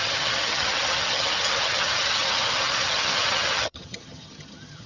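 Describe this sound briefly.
Chicken offal frying with a steady sizzle in a pan while it is stirred, the utensil scraping through it in repeated strokes.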